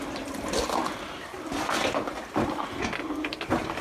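Footsteps crunching and scuffing on loose rock and gravel in a mine tunnel: a handful of irregular, quiet steps.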